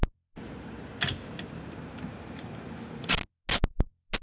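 Compact cordless impact wrench working the 13 mm bolts that hold the side mirror, fired in short bursts: a few sharp, loud hits at the start and a quick cluster of them near the end, with quieter noise in between.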